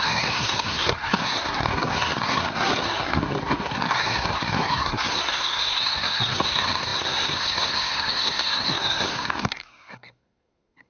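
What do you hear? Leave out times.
Electric drivetrain of a WLtoys A959 1:18 RC buggy whining at high speed.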